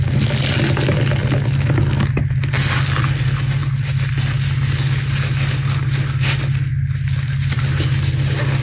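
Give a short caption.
Wet squelching and crackling of soapy scrub sponges being squeezed out and foam being worked by rubber-gloved hands, with a steady low hum underneath.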